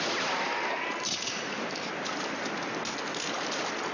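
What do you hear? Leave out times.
Waterfall rushing steadily, with a few faint sharp clicks over it.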